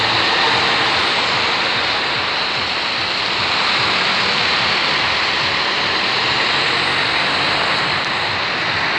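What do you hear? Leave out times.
Town traffic on a wet road: a single-deck bus's engine pulling away across a roundabout, with cars passing and a steady hiss of tyres on the wet surface.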